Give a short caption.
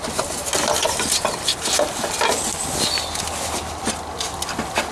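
Gloved hands working the fuel hoses and metal bracket around a diesel fuel filter: irregular small clicks and light knocks of plastic and metal parts, with rubbing.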